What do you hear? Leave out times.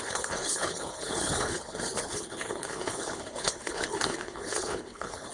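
Styrofoam beads pattering and crackling as slime is pushed into them.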